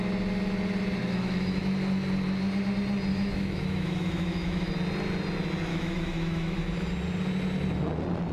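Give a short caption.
Quadcopter's four brushless motors (Tiger Motor MT2216 900kv) spinning 10-inch APC propellers, a steady droning hum whose pitch wavers up and down as the flight controller varies the throttle, with wind rushing over the onboard microphone.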